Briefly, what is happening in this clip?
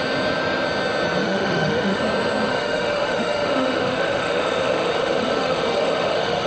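Suction fan of a 1/16-scale RC Iveco vacuum road sweeper running: a steady whirring whine with a high, unchanging tone.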